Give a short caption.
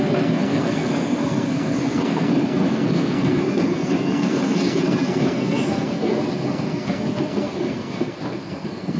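Electric suburban train running past on the rails: a steady rumble of wheels on track with occasional clacks.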